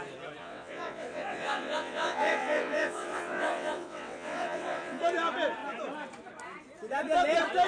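Crowd chatter: many voices talking over one another at once, with no single voice standing out.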